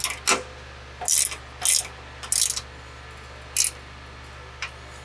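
Hand tools working a bolt on a steel bracket: a handful of short, irregular metallic clicks and scrapes as a hex key and wrench tighten the bolt.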